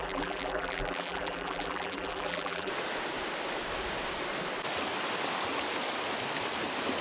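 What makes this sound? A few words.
river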